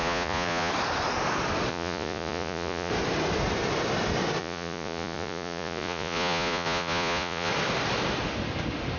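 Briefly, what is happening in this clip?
Steady rush of a river and its waterfalls, mixed with wind on the microphone.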